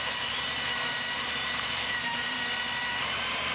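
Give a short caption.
Grapple truck's engine and hydraulics running steadily under load, a high whine that dips in pitch a few times as the boom and grapple work, with branches cracking and splintering as the grapple crushes and loads them.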